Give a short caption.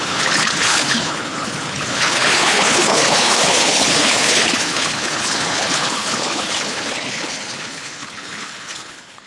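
Ocean surf washing on a beach.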